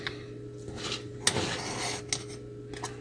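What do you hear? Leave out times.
A metal fork stirring thick cheese grits in a stainless steel saucepan, with scattered light clinks and scrapes against the pot's sides and bottom, over a faint steady hum.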